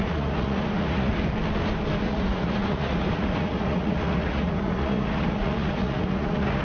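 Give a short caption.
DJI Phantom 2 quadcopter's electric motors and propellers buzzing steadily, heard from the GoPro camera carried on the drone, with wind on the microphone.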